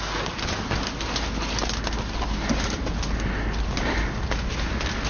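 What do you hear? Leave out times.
Footsteps crunching through dry leaves, with branches and twigs rustling and snapping as someone pushes through dense undergrowth.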